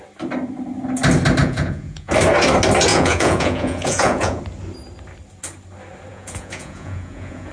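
Passenger lift doors moving: a sliding run with a couple of knocks about a second and two seconds in, then a quieter low hum with a few clicks.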